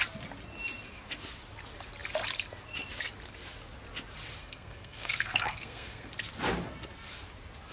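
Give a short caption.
Water dripping and trickling off handfuls of small wet mola fish lifted from their soaking water and dropped onto a ridged clay bowl, in irregular wet splats and drips.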